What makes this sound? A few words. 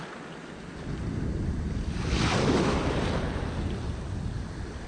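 sea waves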